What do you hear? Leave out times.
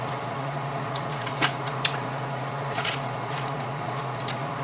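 A steady low hum of room background, with a few soft clicks of a computer mouse.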